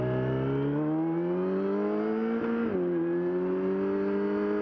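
Yamaha R6 inline-four engine pulling hard as the sportbike accelerates. Its pitch rises steadily, drops sharply about three seconds in on an upshift, then climbs gently again.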